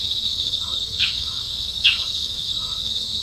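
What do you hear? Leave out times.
Steady high-pitched insect drone with birds calling over it.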